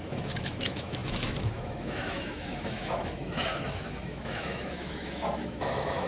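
Close-miked skincare ASMR. Small clicks and squishes come as a grey charcoal clay mask is squeezed out into a glass bowl, then soft hissing swishes as a flat brush spreads the mask over the skin. About five and a half seconds in, the sound changes to a steadier hiss.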